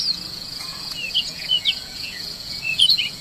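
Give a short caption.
Steady high-pitched drone of crickets or other insects.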